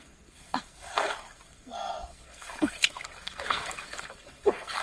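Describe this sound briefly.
Water splashing and sloshing in a shallow stream as a person wades and gropes with her hands in the water, in uneven bursts.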